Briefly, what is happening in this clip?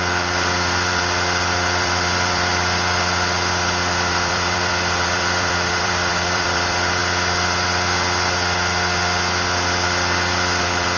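Amphibious microlight trike's pusher engine and propeller running steadily in level cruise flight, a constant droning note that holds unchanged in pitch and loudness.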